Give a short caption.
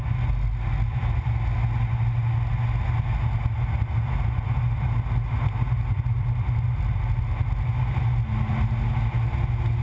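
Car driven at speed around a race circuit, its engine and road noise mixed with wind rushing over an exterior-mounted camera's microphone. The sound stays loud and fairly even throughout, dominated by a deep low rumble.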